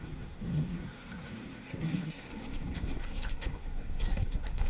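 River water sloshing around a person wading beside a wooden canoe, with a run of small clicks in the middle and a low rumble that grows louder toward the end.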